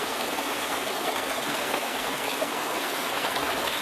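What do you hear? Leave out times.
Rushing water of a mountain creek's cascades, a steady rush that grows louder throughout.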